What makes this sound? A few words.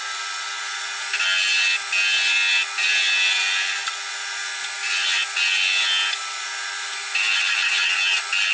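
wood lathe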